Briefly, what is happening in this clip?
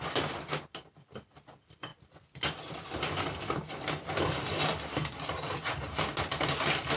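Steel mainspring from a Cecilian two-spring gramophone motor being handled against its metal spring barrel.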